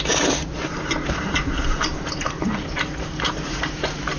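Close-miked chewing of a mouthful of breaded cheese pork cutlet (cheese tonkatsu): irregular small crunches and wet mouth clicks, with a slightly louder bite-and-crunch about a quarter second in.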